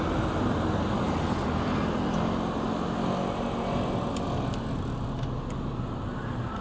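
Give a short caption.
Road traffic on a busy street.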